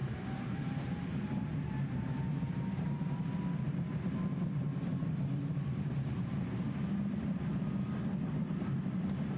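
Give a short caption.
Tram running on its rails, heard from inside the car.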